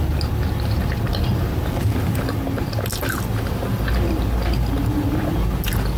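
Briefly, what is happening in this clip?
A person biting and chewing toasted multigrain bread topped with avocado and egg, close to the microphone: soft mouth sounds with light crunches and scattered sharp clicks.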